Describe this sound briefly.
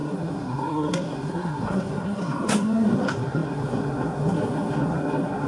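Tram's electric traction drive whining, rising steadily in pitch as the tram pulls away from a stop and gathers speed, over running noise.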